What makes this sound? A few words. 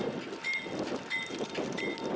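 locomotive bell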